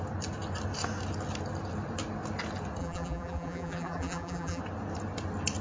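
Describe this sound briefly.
Eating by hand.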